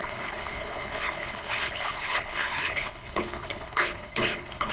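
Thick tomato-onion masala sizzling as it fries in a metal kadhai. From about three seconds in, a metal ladle stirs it, clinking and scraping against the pan four times.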